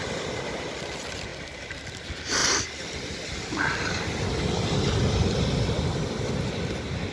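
Wind buffeting the microphone, building to a louder low rumble in the second half, with a short hiss about two and a half seconds in.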